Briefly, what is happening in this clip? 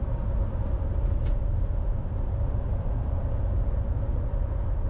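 Steady low engine rumble and road noise inside a moving semi-truck's cab.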